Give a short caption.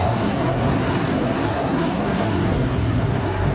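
City street traffic, with motorcycle and scooter engines running and passing alongside cars.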